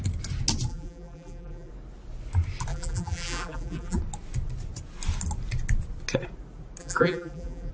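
Typing on a computer keyboard: irregular bursts of keystrokes as a line of code is entered. A single spoken word comes near the end.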